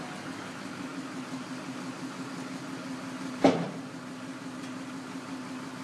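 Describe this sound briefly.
Yard tractor's engine idling steadily as it powers the hoist that lowers the raised aluminum end dump box.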